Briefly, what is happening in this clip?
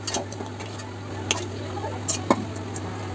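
Scattered sharp clicks and taps of a slotted metal spoon against a steel kadai while papad is fried in hot oil.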